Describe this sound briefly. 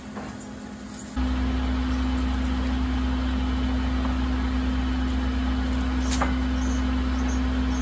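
Sawmill machinery running steadily.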